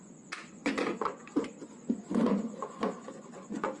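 Irregular clicks, knocks and scrapes of a screwdriver working the mixer grinder's motor-mounting screws and of the plastic mixer body and metal motor being handled, the loudest knock about two and a half seconds in.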